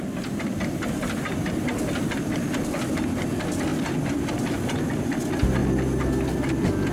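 A small 60 cm narrow-gauge steam locomotive working past, with steam hissing and a quick run of sharp exhaust beats.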